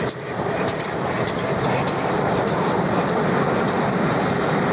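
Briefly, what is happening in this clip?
GWR 28xx 2-8-0 steam locomotive no. 2857 approaching and passing with a train of coaches, its rhythmic clicking and rumble growing steadily louder to a peak.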